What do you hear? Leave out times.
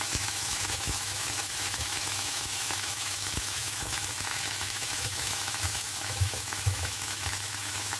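Garlic chive stems and smoked duck sizzling steadily in hot oil in a frying pan while a silicone spatula stirs them, with scattered soft knocks and scrapes of the spatula against the pan.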